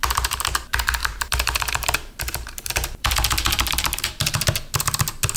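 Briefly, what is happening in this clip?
Typing on a Logitech G915 TKL low-profile mechanical keyboard with clicky switches: a fast run of sharp key clicks, more click than clack, broken by a few short pauses.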